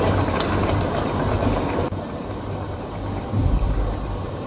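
Uzhunnu vadas (urad dal fritters) sizzling as they deep-fry in hot oil: a steady bubbling hiss with small crackles. About two seconds in, the sizzle drops suddenly to a quieter level.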